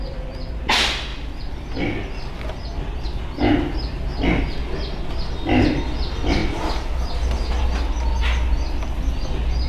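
Domestic ducks quacking on and off, several short loud calls a second or so apart, over a rapid row of faint high peeps, about three a second.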